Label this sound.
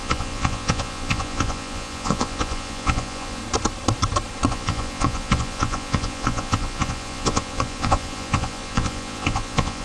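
computer keyboard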